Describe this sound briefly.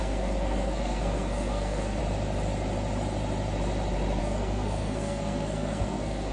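Diesel engines of a JCB 3DX backhoe loader and a Massey Ferguson 1035 tractor running steadily at low revs, with a deep hum.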